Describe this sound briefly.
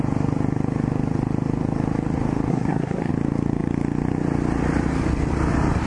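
Yamaha XT660Z Ténéré's single-cylinder four-stroke engine running steadily while the motorcycle is ridden.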